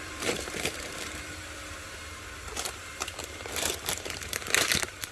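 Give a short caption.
Plastic packaging crinkling and rustling as it is handled, in several short bursts.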